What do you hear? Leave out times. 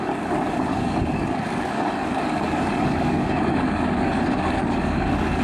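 Dresser motor grader's diesel engine running while the grader works its blade through dirt: a steady mechanical rumble.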